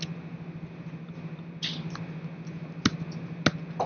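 About half a dozen sharp computer mouse and keyboard clicks, spaced irregularly, as lines of code are pasted and selected in a text editor. A faint steady electrical hum runs underneath.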